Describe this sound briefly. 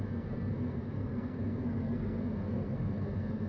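Steady drone of the tow plane's piston engine pulling the glider on aerotow, with air rushing over the canopy, heard from inside the glider's cockpit.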